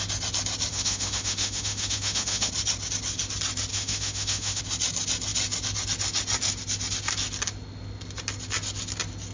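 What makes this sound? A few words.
scraping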